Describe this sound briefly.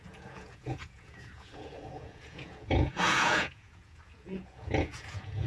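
A sow nursing her newborn piglets: scattered low pig grunts and scuffling.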